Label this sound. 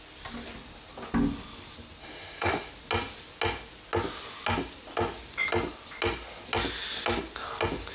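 percussive clicks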